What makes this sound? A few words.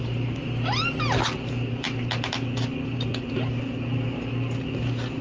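kitten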